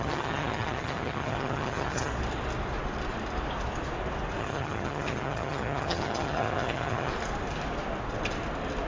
Köln, Maastrichter Str., backyard balcony - night ambience
backyard, night ambience: city sounds, voices, echo of trains
(SD702, Audio Technica BP4025)
24 April 2013, ~23:00